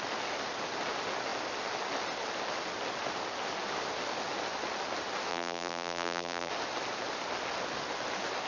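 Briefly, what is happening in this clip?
Steady rain sound, an even rush that never breaks or changes.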